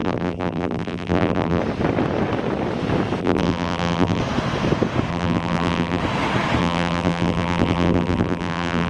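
Strong wind buffeting the microphone, mixed with the steady rush of jet airliner engines.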